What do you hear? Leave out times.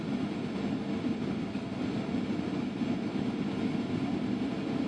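Steady cabin noise of a Boeing 737-800 in flight, heard inside the cabin beside the wing: the CFM56-7B turbofan engines' constant hum over the rush of airflow.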